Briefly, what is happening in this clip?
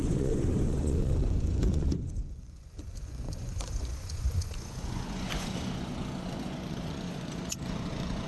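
Steady low rumble of wind and water around a fishing kayak.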